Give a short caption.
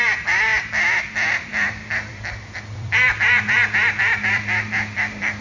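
RNT Daisy Cutter duck call blown in long runs of rapid quacks and chatter imitating a mallard hen, broken by short pauses, with some runs falling in pitch.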